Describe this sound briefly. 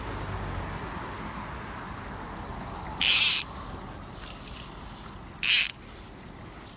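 Insects shrilling outdoors.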